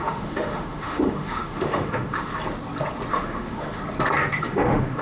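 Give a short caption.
Water sloshing and dripping in a drain while it is scooped out.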